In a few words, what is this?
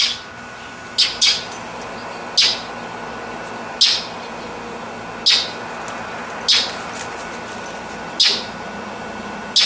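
mockingbird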